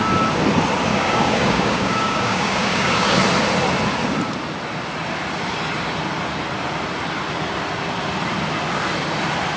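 CFM56 jet engines of a Boeing 737-700 moving along the runway, a steady rushing roar heard from beside the runway. The roar eases a little about halfway through.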